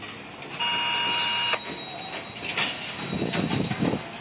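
Covered hopper cars of a CPKC grain train rolling past. A harsh, high squeal lasts about a second, starting near a second in. A thin high wheel squeal then carries on while the wheels set up a run of low knocks in the second half.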